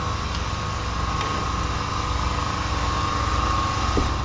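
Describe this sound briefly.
Steady machine hum with a faint whine over a low, evenly pulsing rumble.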